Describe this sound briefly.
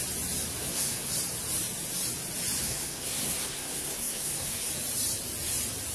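A duster wiping chalk off a chalkboard: repeated rubbing strokes, a steady hiss that pulses with each stroke.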